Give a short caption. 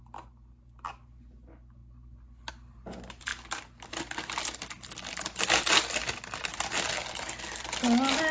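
A few faint clicks.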